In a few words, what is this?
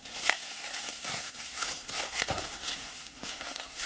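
bubble wrap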